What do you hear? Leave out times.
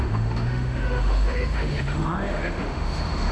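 Large bus engine running close by amid street traffic, with a low rumble throughout.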